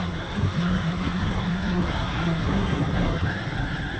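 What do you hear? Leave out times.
Walkera QR X350 quadcopter's four electric motors and propellers, heard close up from the onboard camera, running with a steady buzzing whine.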